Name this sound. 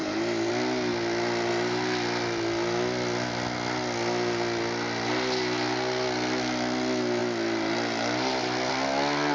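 RC airplane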